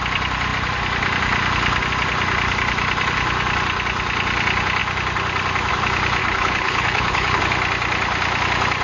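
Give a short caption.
Fordson Dexta tractor engine running steadily under load as the tractor pulls a plough.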